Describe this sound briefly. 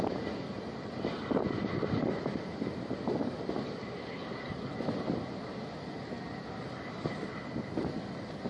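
Steady drone of a boat under way.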